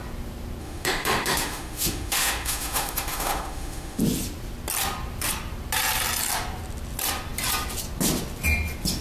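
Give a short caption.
Steel brick trowel scraping and clinking against bricks and wet mortar in short bursts of quick strokes, as bricks are set and tapped into a mortar bed for the first course.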